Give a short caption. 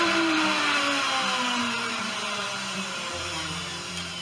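Handheld electric router cutting a scarf-joint taper along a wooden jig.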